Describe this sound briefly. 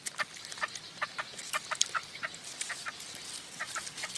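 Eating sounds.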